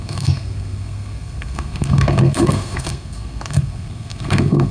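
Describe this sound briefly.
Clear green glue slime with sharp plastic diamond beads mixed in, squeezed and kneaded by hand.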